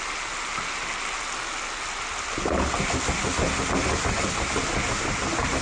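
Tomato-and-onion sauce with chicken balls simmering and sizzling in a frying pan, a steady hiss as the liquid cooks down. From about two and a half seconds in, a run of clicks and knocks with low thumps lasts about three seconds.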